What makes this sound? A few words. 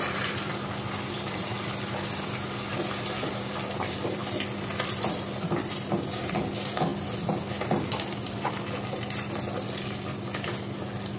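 deep frying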